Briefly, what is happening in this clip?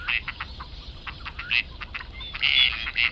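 A flock of waterfowl calling: many overlapping honks and quacks, one after another without a break.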